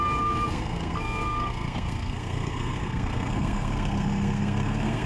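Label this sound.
backhoe loader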